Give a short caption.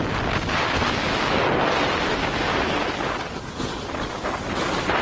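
Wind rushing over the microphone of a camera carried down a ski run at speed.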